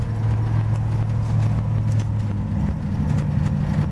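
Gen III Hemi V8 in a 1928 Dodge rat rod running as the car is driven, heard from inside the cab: a steady low engine note that rises in pitch about three seconds in.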